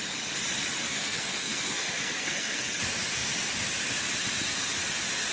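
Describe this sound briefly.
Standing steam locomotive letting off steam.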